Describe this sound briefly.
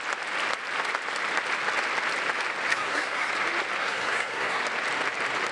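Large audience applauding steadily: many hands clapping at once in a continuous, even wash.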